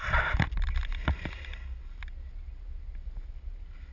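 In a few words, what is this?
skateboard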